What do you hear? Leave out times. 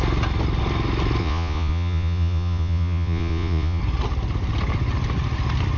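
Royal Enfield Scram 411's single-cylinder engine running steadily as the motorcycle rides across rough grassland, heard close up from the bike, with other motorcycles' engines nearby.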